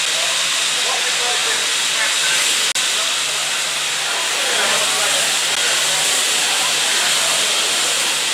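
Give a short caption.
LNER Class A4 Pacific steam locomotive 60019 'Bittern' standing at rest, its steam hissing steadily, with a low steady hum beneath.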